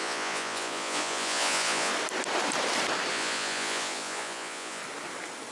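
Sea surf washing onto the shore, swelling for about three seconds and then easing off, with a few sharp clicks about two seconds in.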